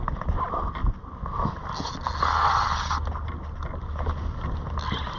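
Wind rumbling on the microphone over sea water washing around a kayak, with scattered small clicks and knocks, and a brief swell of louder rushing noise about halfway through.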